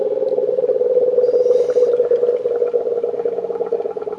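Trapped air bubbling and gurgling up out of the coolant in a Yanmar 2GM20F marine diesel's freshwater cooling system through the filler neck, a rapid, continuous gurgle: an airlock clearing after the coolant refill.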